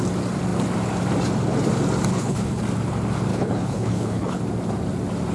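Steady low drone of a large ship's engines passing offshore, with wind rumbling on the microphone.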